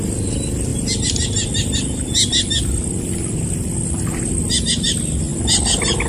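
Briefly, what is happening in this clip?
Outdoor ambience: a steady low rumble, with four short bursts of rapid, high bird chirps.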